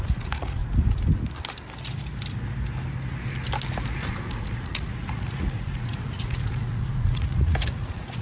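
Hands patting and pressing loose, dry potting soil with twigs in it into a plastic pot, giving scattered soft crackles and small clicks over a steady low rumble.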